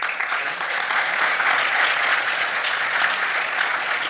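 Audience applauding: steady clapping from many hands that starts at once and holds evenly.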